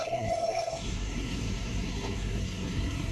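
Locomotive horn sounding two short blasts back to back on one steady note, over the steady rumble of the train running through the station.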